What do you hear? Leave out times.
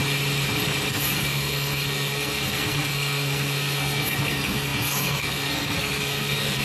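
Prusa i3 MK3 3D printer running: a faint, steady hum of its fans and motors, with a few short high chirps now and then.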